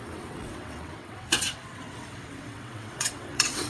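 Metal spatula clinking and scraping against a large wok as fried noodles are tossed: one sharp clink about one and a half seconds in, then a quick run of several more near the end.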